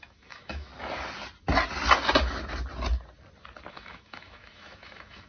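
Hands crushing and squeezing fresh chalk blocks into powder: soft crumbling and crunching, loudest for a stretch of about a second and a half starting about one and a half seconds in, with faint crackles before and after.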